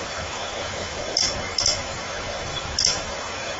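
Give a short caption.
Computer mouse clicking.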